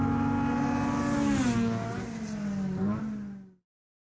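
Drag car's engine running at high revs as it races down the strip, its note falling in pitch about halfway through as it goes past and away. The sound cuts off abruptly near the end.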